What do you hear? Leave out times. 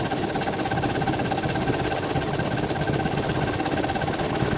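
Embroidery machine stitching steadily, sewing the satin edge around the appliqué paint spill.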